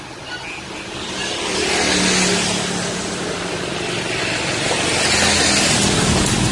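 A motor vehicle's engine running close by, with a steady low hum; it gets louder about one and a half seconds in and again near the end.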